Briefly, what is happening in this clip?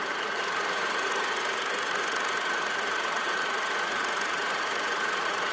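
8mm film projector running: a steady mechanical whir with a constant high-pitched tone, unchanging throughout.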